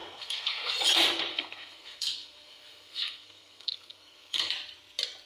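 A few scattered clinks and taps of kitchen utensils against a dish, the sharpest clicks near the end.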